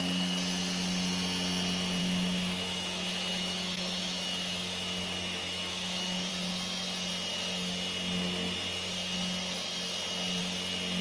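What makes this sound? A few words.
random orbital sander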